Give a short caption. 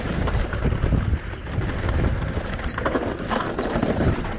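Mountain bike rolling over a rough dirt trail: tyres crunching over stones and ruts, with frequent knocks and rattles from the bike, and wind buffeting the microphone.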